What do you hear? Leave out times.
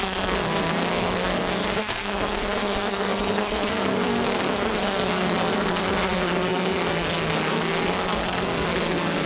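Multicopter motors and propellers running steadily in flight over a constant hiss, their pitch drifting up and down as the throttle changes.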